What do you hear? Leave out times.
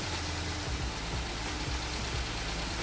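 Freshly rebuilt BMW 1 Series engine idling steadily just after its first start following the rebuild.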